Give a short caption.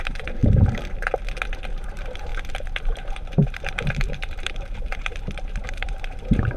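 Underwater ambience heard through a camera housing: a steady fine crackling.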